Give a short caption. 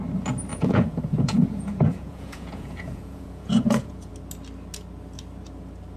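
Metal clicks and clunks from working a reloading press to seat a 224 Valkyrie bullet and handling the cartridge and calipers to check its overall length.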